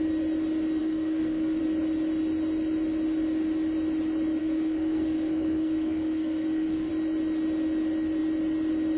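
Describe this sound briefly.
Bee vacuum motor running with a steady, unchanging hum as its hose is used to suck bees off exposed honeycomb.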